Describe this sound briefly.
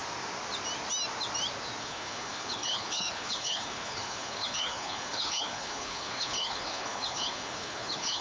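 Small songbirds chirping: short, high chirps in quick clusters, going on almost without a break.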